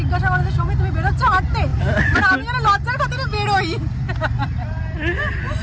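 A woman talking to the camera and laughing, over a steady low rumble in the background.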